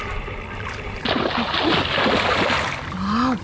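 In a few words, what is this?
water splash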